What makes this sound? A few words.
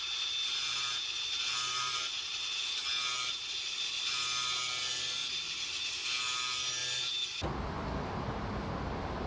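ratchet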